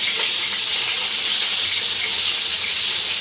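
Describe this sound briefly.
A neighbour's electric drill whines steadily through the wall.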